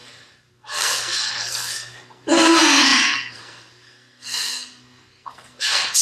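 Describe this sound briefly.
A woman breathing hard from exertion during burpees and dumbbell snatches.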